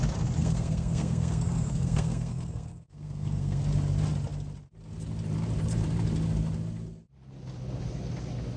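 Engine and road noise inside a 4x4 driving slowly over a rough dirt track: a steady low engine drone with scattered knocks and rattles. It cuts off abruptly and starts again three times, and a short sharp click comes near the end.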